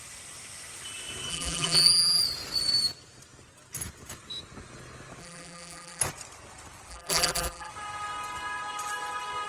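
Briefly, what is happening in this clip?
Road traffic on a wet street.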